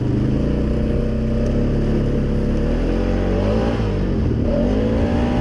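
Polaris Sportsman 570 ATV's single-cylinder engine running hard under throttle through its EPI-clutched CVT as the quad rides a trail. Its pitch holds steady, dips briefly about four seconds in, then climbs back.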